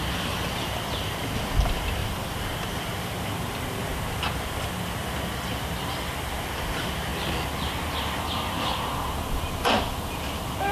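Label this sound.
ambience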